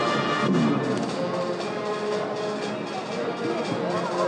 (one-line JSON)
{"title": "Al.Unii, Łódź, Polska - The MPK Orchestra plays on the final of the rugby league", "date": "2016-06-24 17:21:00", "description": "The MPK (urban transport company in Lodz) Orchestra plays on the final of the polish rugby extraleague\nFinal match: Budowlani Łódź vs Lechia Gdańsk", "latitude": "51.76", "longitude": "19.43", "altitude": "199", "timezone": "GMT+1"}